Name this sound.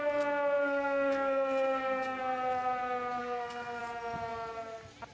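siren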